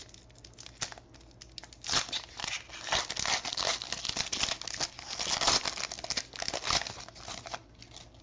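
Foil wrapper of a Panini Certified football card pack being torn open and crinkled by hand, lighter at first and a dense crackling from about two seconds in until near the end.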